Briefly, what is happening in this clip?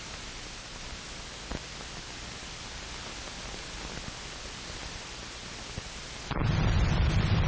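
Steady hiss of an old film soundtrack.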